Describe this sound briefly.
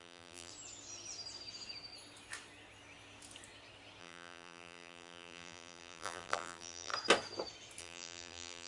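Morning birdsong: scattered high chirps and a quick trill of repeated notes. A few sharp knocks cut through it.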